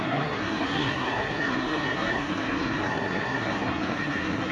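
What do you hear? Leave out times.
A 6x6 amphibious ATV's engine running steadily under load as the machine ploughs through muddy puddles, with a steady high whine over the engine note.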